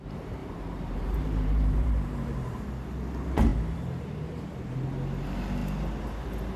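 A motor vehicle's engine running close by in street traffic, swelling and easing, with one sharp knock a little after halfway.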